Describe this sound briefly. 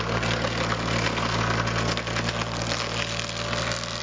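Bobcat E35 mini excavator's diesel engine running steadily under load, with a steady whine from the disc mulcher's spinning head.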